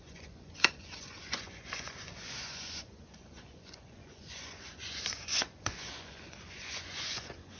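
Paper pages of a small handmade notebook turned by hand: soft rustles and swishes of paper sliding over paper, with a few light clicks and taps as pages settle.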